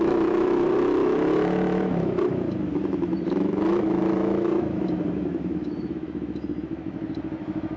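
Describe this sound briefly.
Motorcycle engine heard from the rider's seat while riding in traffic, its note rising and falling with the throttle.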